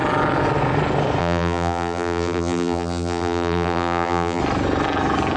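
Helicopter flying overhead while manoeuvring, its rotor giving a rapid, steady beat.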